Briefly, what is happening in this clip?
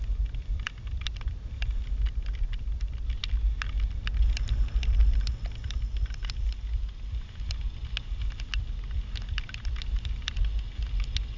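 Wind rumbling and buffeting on the microphone of a camera riding along on a bicycle, with many small clicks and ticks from the moving bike throughout.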